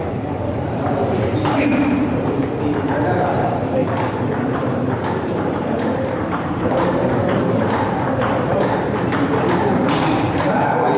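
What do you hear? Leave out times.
A table tennis ball being hit back and forth, sharp clicks of the celluloid ball off the rubber bats and the table, with voices in the hall behind.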